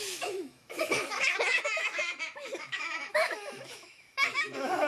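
People laughing hard, with high giggles and belly laughs: a short burst right at the start, then continuous laughter that breaks off briefly about four seconds in and starts up again.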